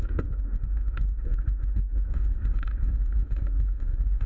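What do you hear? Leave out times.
Mountain bike riding over a rough dirt trail, picked up by an action camera mounted on the bike or rider: wind rumbling on the microphone under frequent knocks and rattles as the bike jolts over bumps.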